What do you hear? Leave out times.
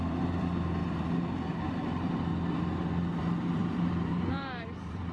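Engine of a Craftsman riding lawn mower running steadily as it drives across the lawn, its pitch wavering slightly.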